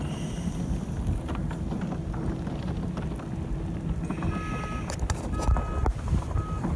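Low, fluttering wind noise on the microphone across open ice. About halfway through come a few short, high calls, and then two sharp clicks or knocks about six seconds in.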